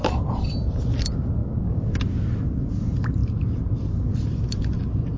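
Handling noise from hands working fishing gear close to the microphone: a few scattered clicks and scrapes over a steady low rumble.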